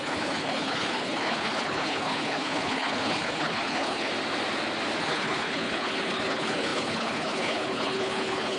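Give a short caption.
Sonalika tractor running on a roller test bed: a loud, steady, even rush of engine and rear tyres turning on the rollers, with a faint steady hum underneath.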